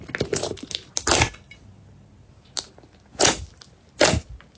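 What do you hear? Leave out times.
Thick glossy slime with foam beads being stretched, squeezed and pressed by hand, giving quick sticky clicks and crackles in irregular bursts, with a couple of short breaks.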